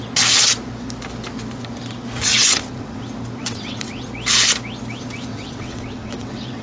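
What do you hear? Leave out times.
Paper being sliced by a W2 high-carbon steel tanto blade.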